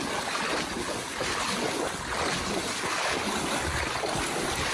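Water sloshing and splashing as someone wades through shallow water in waders, with wind on the microphone.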